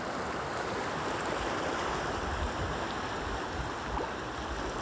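Sea surf washing onto a shingle beach: a steady rushing hiss that swells a little in the first half.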